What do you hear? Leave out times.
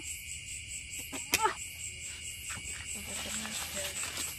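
Night insects, crickets among them, chirring steadily.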